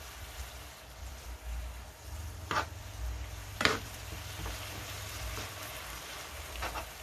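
Spinach and garlic sizzling gently in a non-stick frying pan while being stirred with a spoon, with a few sharp clicks of the spoon against the pan, about three and four seconds in and again near the end.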